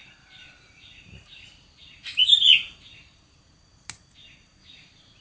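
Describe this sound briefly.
Chickens and small birds calling in the background.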